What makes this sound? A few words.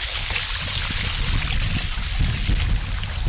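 water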